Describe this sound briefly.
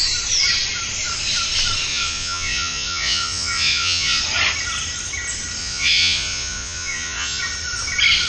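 Tropical forest birds calling and chirping over a steady high insect whine.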